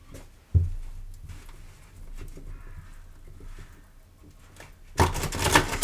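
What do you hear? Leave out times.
Tarot cards handled on a tabletop.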